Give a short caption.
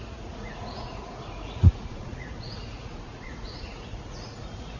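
Rural outdoor ambience: small birds chirping in short, scattered calls over a steady high insect hiss.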